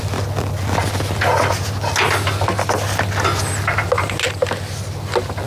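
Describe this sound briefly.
Scattered clicks and light knocks of the dump-hoist remote's cord and wiring being handled at the hydraulic pump unit, over a steady low hum.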